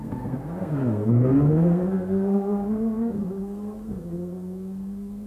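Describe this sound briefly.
A rally car passing close at speed.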